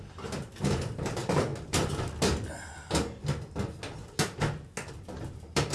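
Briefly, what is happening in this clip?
Metal ballast cover of a fluorescent ceiling fixture being pushed back up into place. It knocks, clatters and scrapes against the fixture housing in a run of sharp clicks as it is worked into its clips.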